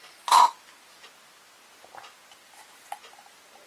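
A thick protein shake sucked up through a drinking straw: one short, loud slurp about half a second in, then a few faint clicks.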